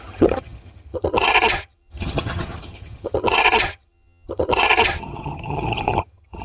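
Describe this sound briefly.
Close-up crunching and chewing of a caterpillar biting into a leaf.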